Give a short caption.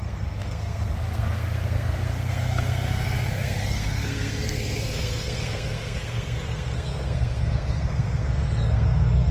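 Classic cars' engines and exhausts running with a low note as they drive past one after another.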